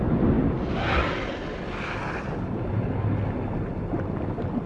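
Low, steady underwater rumble with two swelling whooshes about one and two seconds in: the rush of a shark swimming close past.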